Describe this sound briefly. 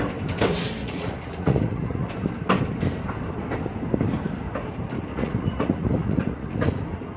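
Passenger railroad car rolling along the track, heard from aboard: a steady rumble of wheels on rail with irregular clicks and clatters over joints.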